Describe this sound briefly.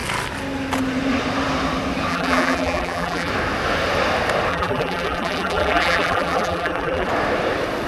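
Airbus A320neo's Pratt & Whitney PW1100G geared turbofan engines running as the airliner rolls along the runway.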